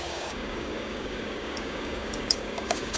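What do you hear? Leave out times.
Small taps and clicks as gloved hands handle an iPhone and a precision screwdriver, scattered over a steady hiss.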